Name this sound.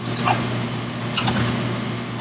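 computer mouse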